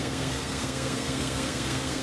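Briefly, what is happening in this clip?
Ultralight aircraft's piston engine and propeller droning steadily, heard from inside the cockpit, with no change in pitch or level.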